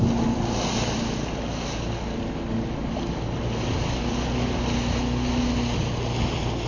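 Boat engine running steadily as the boat moves over open water, a low hum under wind on the microphone and rushing water, with the wind gusting louder at times.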